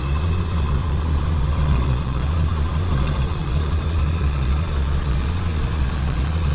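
Vehicle engine idling: a steady low hum with no revving.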